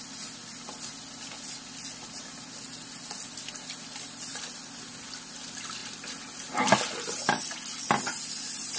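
Kitchen tap running into a glass bowl in a sink while cut vegetable pieces are rubbed and rinsed by hand under the stream. A few louder knocks come about seven and eight seconds in as the bowl and pieces are handled.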